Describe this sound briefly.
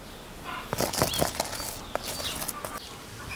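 Yard ambience with small birds chirping.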